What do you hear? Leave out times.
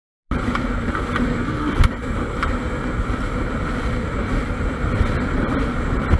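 Jet ski engine running under way, with water rushing against the hull.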